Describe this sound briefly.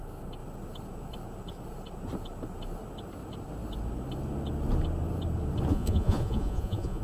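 Car interior noise while driving.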